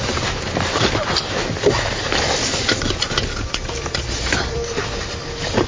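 Plastic connector and braided wiring of a trailer brake controller adapter cable being handled and pushed into a vehicle wiring plug: light rustling with scattered small clicks and knocks, the sharpest about two seconds in.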